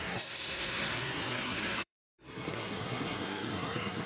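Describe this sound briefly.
Busy city street traffic: cars and motorbikes running past, with the murmur of people on the pavement. It starts after a moment of silence.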